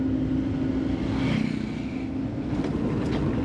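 A Suzuki car's engine and road noise, steady while driving, heard from inside the cabin.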